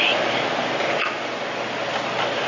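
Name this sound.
baby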